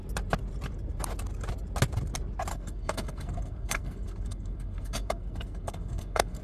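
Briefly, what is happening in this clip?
Scattered plastic clicks, taps and knocks of an HP 250 G3 laptop being pried open, its clips released with a plastic prying tool and its keyboard lifted off, with a few louder knocks along the way.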